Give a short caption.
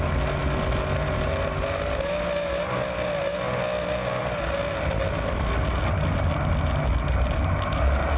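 Winged dirt-track sprint car's engine running hard at racing speed, heard from on board.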